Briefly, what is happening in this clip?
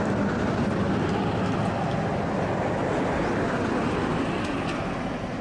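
A motor vehicle's engine and road noise passing by, fading steadily as it moves away.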